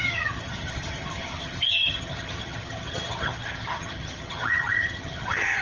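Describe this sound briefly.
Cuban amazon parrot calling: a string of short whistles and chirps.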